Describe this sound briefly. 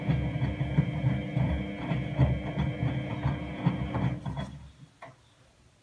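Miele Novotronic W832 front-loading washing machine in its wash phase, the drum turning wet laundry in soapy water with irregular sloshing and thumping over a steady motor hum.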